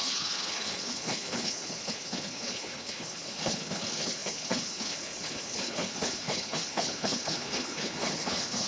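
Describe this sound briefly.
Diesel-hauled passenger train passing close by.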